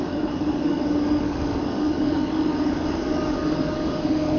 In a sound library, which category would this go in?
Sound effects > Vehicles